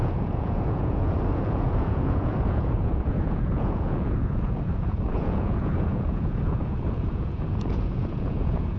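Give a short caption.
Wind buffeting the microphone of a camera riding along on a bicycle descending at speed: a loud, steady rushing roar with no let-up.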